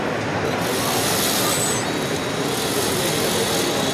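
Large-scale RC model Deutz AgroPrima 4.56 tractor running steadily while working its Stoll front loader bucket.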